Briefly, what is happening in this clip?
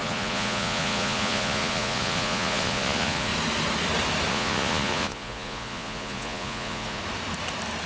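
New Holland CX combine harvester running while harvesting maize with an eight-row Geringhoff corn header: a steady engine drone mixed with the noise of the header and threshing.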